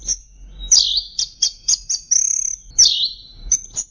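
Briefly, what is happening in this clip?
Orange-headed thrush (anis merah, punglor) singing non-stop in the 'teler' style: an unbroken run of short, high phrases, each a rapid string of repeated notes, jumping from pitch to pitch with hardly a pause.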